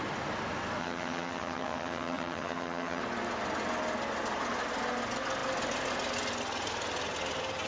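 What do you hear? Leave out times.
Big Schlüter tractor diesel engines working hard under load as they pull disc harrows through the soil: a loud, steady, dense engine noise.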